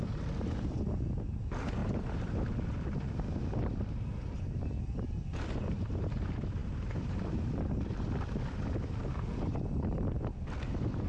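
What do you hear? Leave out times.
Wind buffeting the microphone of a camera on a mountain bike speeding downhill, a steady low rumble. Under it, the tyres crunch over loose dirt and small rocks and the bike chatters over bumps.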